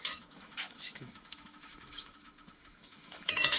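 Hands squeezing and twisting a cut lemon that will not juice: scattered small clicks and squelches, with a short loud rustle about three seconds in.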